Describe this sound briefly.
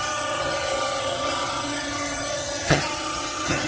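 Hydraulic power unit of a vertical textile-waste baler running with a steady whine.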